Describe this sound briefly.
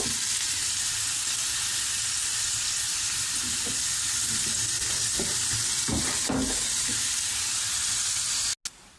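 Boiled chickpeas frying in sunflower oil in a pan: a steady sizzle.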